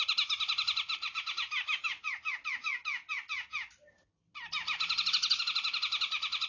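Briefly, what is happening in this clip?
Cucak jenggot (a bearded bulbul) calling in three long bouts of fast repeated chattering notes.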